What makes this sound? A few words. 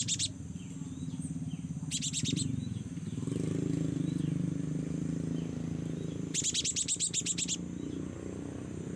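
tit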